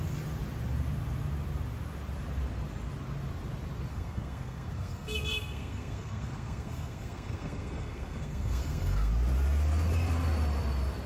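City street traffic rumbling steadily, with one short vehicle horn toot about four and a half seconds in. Near the end a heavier vehicle passes close, and the low rumble grows louder.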